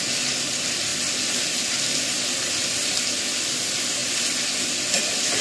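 Chopped vegetables frying in hot oil in a pan, a steady sizzle.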